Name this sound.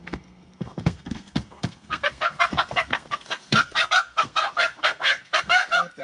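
chicken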